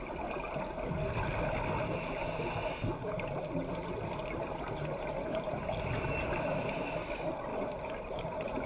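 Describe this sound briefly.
Underwater sound from a scuba dive: a steady watery hiss.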